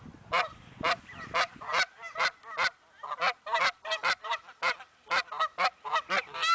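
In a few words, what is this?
goose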